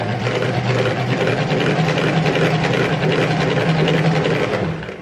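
Push-pump salad spinner whirring as its basket is pumped round to spin water off washed lettuce. The pitch steps up as it speeds up about a second in, and the whir fades away as it coasts down near the end.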